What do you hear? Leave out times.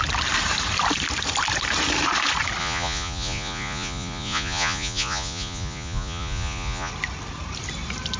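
Hands sloshing and splashing in shallow muddy paddy water, in short intermittent patches of trickling and small splashes.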